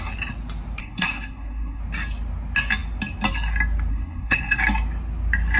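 Metal spoon and fork clinking and scraping against a plate of rice noodles in broth, in an irregular run of short clinks.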